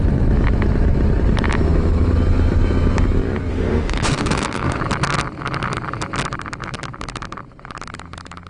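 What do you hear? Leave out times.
Onboard-camera sound from an electric Flyzone Cessna 182 RC model as it lands and rolls out: steady wind rush and a low hum, with scattered knocks and rattles.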